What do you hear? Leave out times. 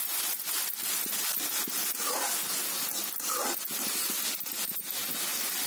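A metal slotted spoon scraping and stirring around a steel kadhai, over a steady sizzle of mashed tomatoes, onion and garlic frying in oil.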